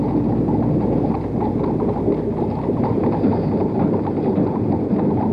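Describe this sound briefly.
Horses' hooves clip-clopping and marching footsteps of a funeral procession escorting a horse-drawn caisson, a dense, dull patter of footfalls in an old broadcast recording.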